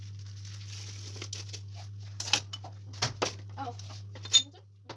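Plastic bag crinkling and metal tongs clicking as salted fish is lifted out of a plastic tub, over a steady low hum. There are several sharp clicks, the loudest about four and a half seconds in.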